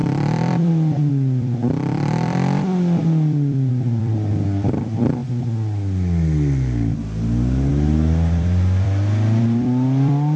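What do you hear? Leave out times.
Ford Probe II 2.0 16v four-cylinder engine through a sport exhaust, revved in place. It idles steadily for a moment.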